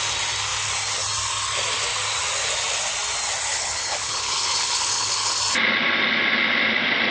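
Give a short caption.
Small battery-powered electric chainsaw running steadily.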